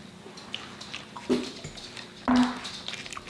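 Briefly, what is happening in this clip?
Close-up eating sounds: biting and chewing, with small wet mouth clicks.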